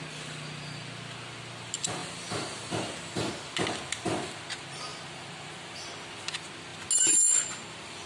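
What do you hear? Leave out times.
Small hand wrench clicking and tapping on the bolts of a freshly fitted oil pan as they are tightened, in scattered short metallic ticks over a steady background hiss.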